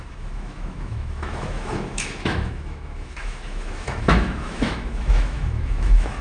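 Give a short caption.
Clothing rustling with a few light knocks and taps as a man is patted down by hand, over a low steady rumble.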